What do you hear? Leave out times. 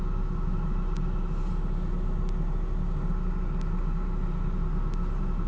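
A steady low rumble with a faint constant hum, continuous and even in level, with a few faint clicks scattered through it.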